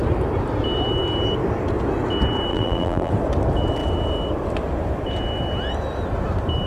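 A vehicle's reversing alarm beeping: one steady high tone about every second and a half, six or seven times, over a constant low engine rumble.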